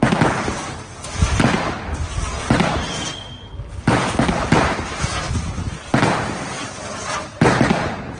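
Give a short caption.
Fireworks display.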